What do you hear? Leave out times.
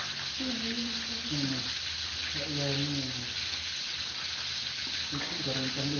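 Whole catfish deep-frying in hot oil in an aluminium wok: a steady sizzle, with a few sharp pops.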